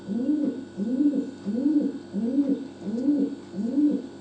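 A low voice repeats a short cooing call about one and a half times a second, each call rising and then falling in pitch.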